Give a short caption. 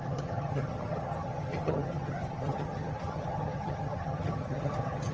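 Tour boat's engine running steadily at low speed, heard on board as a low, even hum with a haze of water and wind noise.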